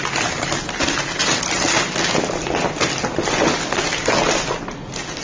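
A clear plastic packaging bag crinkling and rustling as it is cut and pulled open by hand, in a run of short crackles that die down near the end.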